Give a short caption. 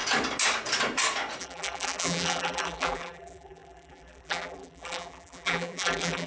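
Irregular metal clunks, taps and scrapes as hands work at the bottom edge of a pickup truck's steel front bed panel and its bolt hardware.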